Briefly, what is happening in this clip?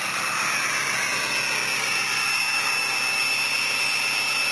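Ford 6.0 PowerStroke V8 turbodiesel running at high idle on a cold start, a steady diesel clatter and drone.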